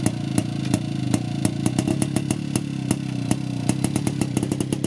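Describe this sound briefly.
Motorcycle engine running with a steady, sharp beat.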